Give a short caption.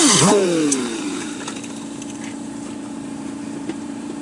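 Small hand grinder cutting a minivan's sheet-steel floor to lengthen a seat-bolt hole, its motor pitch rising and falling as it bites and eases off.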